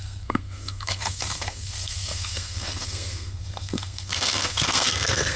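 Scattered crackling and rustling handling noises, rising to a louder burst of rustling about four seconds in.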